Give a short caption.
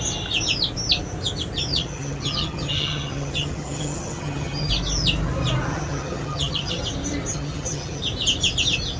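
Several young chicks peeping almost without pause: a rapid run of short, high cheeps that fall in pitch.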